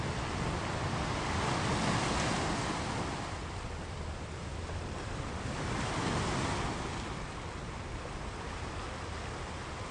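Small waves washing onto a sandy beach, the surf swelling up twice about four seconds apart, over a steady low rumble of wind on the microphone.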